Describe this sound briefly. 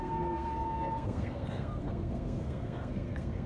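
Inside a C151 MRT train pulling into a station: a steady rumble from the car with a falling whine from the traction motors as the train brakes.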